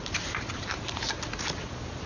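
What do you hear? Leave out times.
Glossy photo book pages being turned and smoothed by hand: faint paper rustles and light flicks at irregular intervals.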